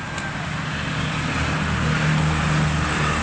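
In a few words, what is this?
vehicle engine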